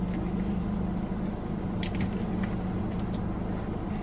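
Steady low hum of a car idling, heard from inside the cabin, with a few faint chewing clicks about halfway through.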